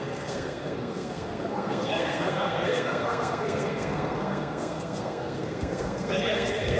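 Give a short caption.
Indistinct voices talking and calling out, echoing in a large sports hall, with a few thuds on the judo mat.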